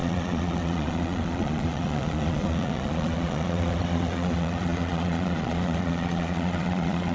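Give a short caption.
Kubota DC-105X combine harvester's diesel engine and machinery running steadily at an even speed.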